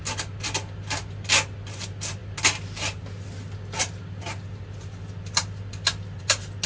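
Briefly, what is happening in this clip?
A hand utensil mashing boiled azuki beans in a stainless steel bowl: irregular clicks and taps of metal on the bowl with some rubbing and scraping, over a steady low hum. The beans are a little too firm, so the mashing is slow going.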